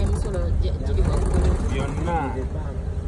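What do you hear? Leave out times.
Steady low rumble of a moving vehicle heard from inside the cabin, with voices talking over it.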